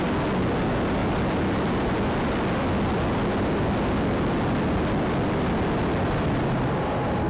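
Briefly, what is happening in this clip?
Loud, steady rush of airflow over a wing-mounted camera's microphone in flight, mixed with the electric motor and propeller of an E-flite Apprentice RC plane, with a few faint rising and falling tones.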